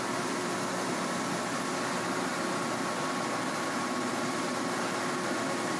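Steady hum and hiss of running shop machinery, with a faint high tone held throughout.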